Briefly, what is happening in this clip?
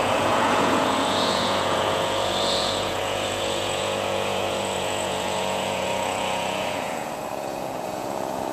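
A small engine running steadily.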